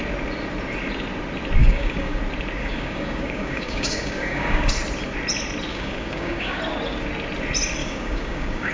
Alghero Sassari, Italy - Early Morning, Room 207
Recorded out the window of room 207 at the Hotel San Francesco.